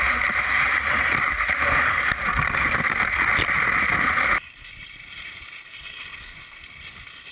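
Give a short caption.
Loud, steady hiss of cross-country skis sliding fast over snow, with a low rumble underneath.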